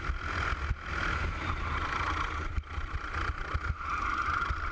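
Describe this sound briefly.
Racing kart engine at racing speed, picked up by a camera mounted on the kart: a high, wavering engine note that rises and falls through the corners, broken by several brief sudden dips.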